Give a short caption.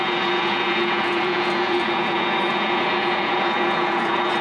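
Airbus A300-600ST Beluga's General Electric CF6-80C2 turbofans running at taxi power: a steady jet whine over a deep, even hum.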